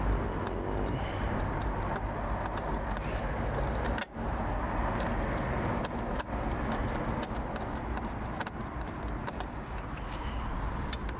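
Hand screwdriver working the screws of a car number plate, giving scattered light clicks, under a loud steady rushing noise.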